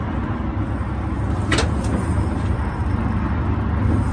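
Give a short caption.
Steady low outdoor rumble.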